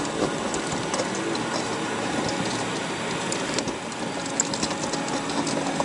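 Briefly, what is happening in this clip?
Underwater sound inside a wire crab trap: crabs clicking and scraping as they climb over the bait and the cage wire, a rapid irregular rattle of ticks over a steady watery wash with a faint low hum beneath.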